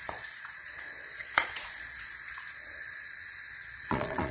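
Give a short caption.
Marinated chicken legs frying in a pot.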